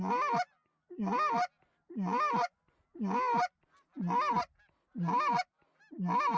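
Canada goose call blown in a steady rhythm: seven loud honks, about one a second, each breaking from a low note up to a higher one.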